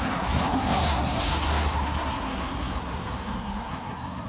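Protective plastic bag being ripped open and crinkled by hand, a dense crackling rustle that thins out after about three seconds.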